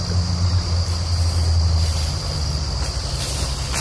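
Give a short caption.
Insects chirring in a steady high-pitched drone.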